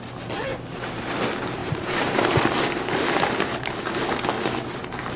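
Rustling and crinkling of a Vicair wheelchair air cushion's fabric cover and small plastic air cells as a compartment is unzipped and handfuls of cells are pulled out.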